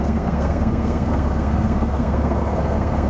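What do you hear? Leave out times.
Cessna 182T's Lycoming six-cylinder piston engine running steadily, a low drone heard inside the cockpit.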